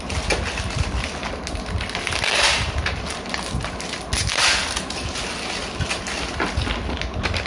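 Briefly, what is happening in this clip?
Plastic and foil packaging of a Beyblade Random Booster being handled and opened by hand: steady crinkling and clicking.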